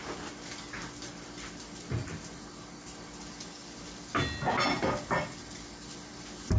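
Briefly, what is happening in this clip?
Scattered clinks and clatter of dishes, a frying pan and utensils being handled.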